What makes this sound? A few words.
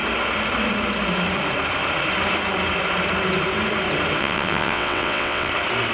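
RC truck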